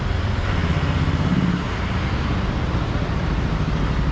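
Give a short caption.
Moving vehicle on a city road.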